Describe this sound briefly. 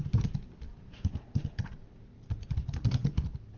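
Key presses on a Microsoft Wedge Bluetooth keyboard.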